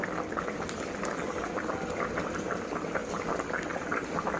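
Fish-head and vegetable curry bubbling at the boil in a pot on the stove, a steady patter of small popping bubbles.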